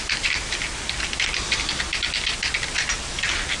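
Typing on a computer keyboard: a quick, irregular run of keystroke clicks, fairly quiet.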